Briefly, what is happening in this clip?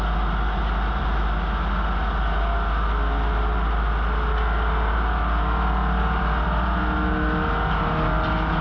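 1968 MGB GT race car's 1.8-litre B-series four-cylinder engine running hard at steady high revs under racing load, with a loud low rumble of road and wind noise.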